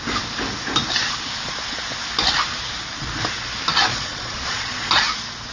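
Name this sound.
stir-frying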